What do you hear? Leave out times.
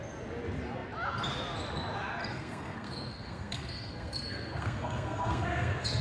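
Basketball game sound in a gymnasium: a ball bouncing on the hardwood floor, sneakers squeaking in many short high chirps, and players and spectators calling out, all echoing in the large hall.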